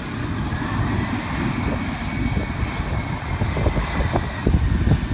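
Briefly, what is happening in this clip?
Twin Pratt & Whitney Canada PW545 turbofans of a Cessna Citation Excel (560XL) business jet whining as it taxis.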